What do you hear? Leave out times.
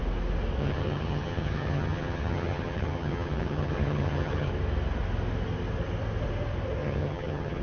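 TransPennine Express Class 185 diesel multiple unit moving slowly through the station, its engines giving a steady low rumble with a faint hum, under an arched trainshed roof.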